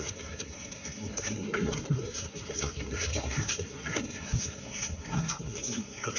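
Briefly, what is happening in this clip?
Water splashing and lapping against a kayak's hull as it is paddled, in irregular sloshes, with a faint steady whine underneath.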